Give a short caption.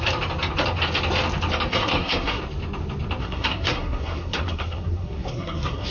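1977 Zremb passenger elevator car travelling upward: a steady low hum with constant rattling and clicking from the car as it runs in the shaft.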